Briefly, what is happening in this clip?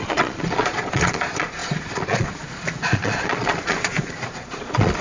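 Hands pulling plastic-wrapped packages out of a compartment in a car floor: irregular crinkling and rustling of plastic, with scattered clicks and a few dull knocks.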